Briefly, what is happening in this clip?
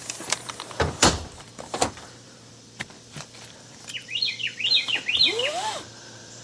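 Clicks, taps and knocks of metal seat-mounting hardware and tools as a Jeep Wrangler JLU rear seat is fitted and bolted to its floor mounts by hand.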